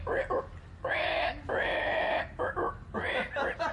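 Men's voices: short bursts of unclear talk, with two longer, breathy drawn-out vocal sounds between about one and two and a half seconds in.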